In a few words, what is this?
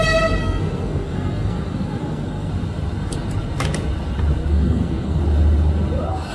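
horn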